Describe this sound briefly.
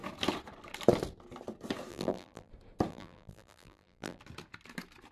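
A toy blister pack, a clear plastic shell on a cardboard card, being torn open by hand: tearing and crinkling in irregular bursts.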